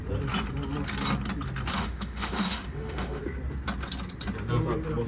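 Irregular metallic clicks and clanks of work on a heavy truck chassis, several sharp knocks a second at times, over a steady low hum.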